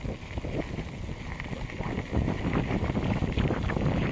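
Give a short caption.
Wind buffeting the microphone of a camera riding on a moving bicycle.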